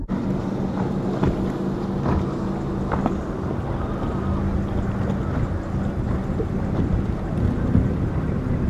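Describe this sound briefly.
Wind buffeting the microphone on an open boat deck, over a low steady motor hum.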